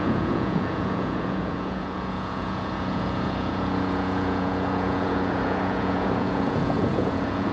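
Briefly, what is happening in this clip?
Diesel engines of a Jordan spreader and the Canadian Pacific SD30C-ECO locomotive pushing it, running steadily as the work train moves along the track.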